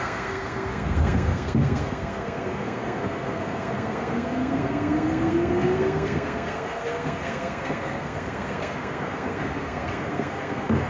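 Seoul Subway Line 2 train pulling away from a station, heard from inside the car: two low knocks about one and a half seconds in as it starts to move, then the traction motor whine climbing steadily in pitch over several seconds as the train accelerates, over the rumble of the wheels on the track.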